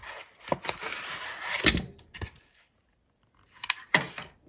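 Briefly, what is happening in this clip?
Paperboard box being opened by hand: sharp clicks and card rubbing as the flap is worked open.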